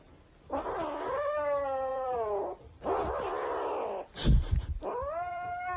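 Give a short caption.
Grey kitten yowling in three long, wavering calls that fall in pitch.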